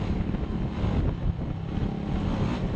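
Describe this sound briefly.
Yamaha YFZ450R sport ATV's single-cylinder four-stroke engine running steadily at trail speed.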